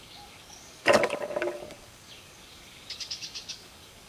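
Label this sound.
bird trap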